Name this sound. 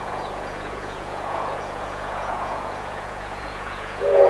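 steam whistle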